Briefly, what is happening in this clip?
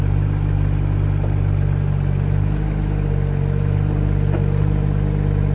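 Komatsu mini excavator's diesel engine running steadily at close range.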